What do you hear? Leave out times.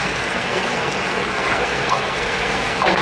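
Steady rush of running water.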